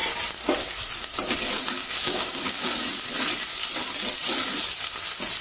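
Chopped shallots and green chilies sizzling in hot oil in a pan, with a metal ladle scraping and clinking against the pan in repeated strokes as they are stirred.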